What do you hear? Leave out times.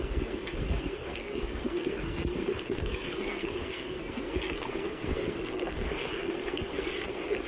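Steady rush of flowing stream water, with irregular low bumps on the microphone throughout.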